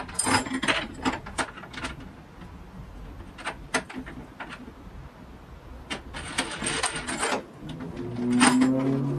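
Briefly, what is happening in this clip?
Hands handling a tapering jig on a table saw's sliding table: scattered light clicks and knocks of metal clamp and stop parts against wood, with short scraping slides.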